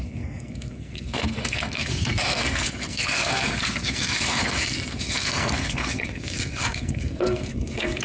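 Hands sloshing and splashing through shallow muddy pond water while groping for fish, with irregular trickles and a few sharp splashes near the end.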